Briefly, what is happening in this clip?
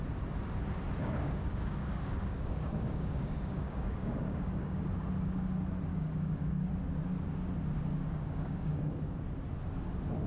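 City street traffic: a steady rumble of passing vehicles.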